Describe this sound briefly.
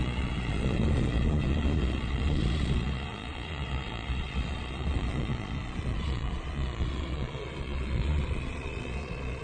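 Driverless tractor unit towing a reel mower, its machinery running steadily with a high whine over a low rumble.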